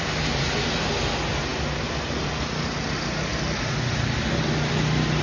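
Steady hiss of rain and tyres on a wet city road, with a low vehicle engine hum that grows a little louder near the end.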